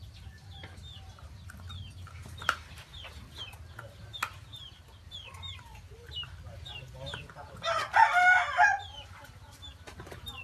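Chickens: repeated short high peeps and chirps, with one loud chicken call lasting about a second, about eight seconds in.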